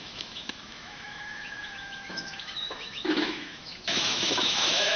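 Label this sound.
sheep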